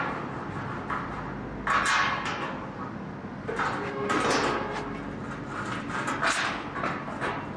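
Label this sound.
fan shroud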